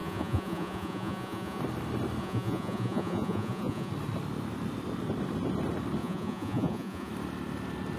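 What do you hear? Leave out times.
Motorcycle engine running steadily while riding along a road.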